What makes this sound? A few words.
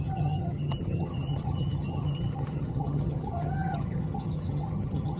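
animal calls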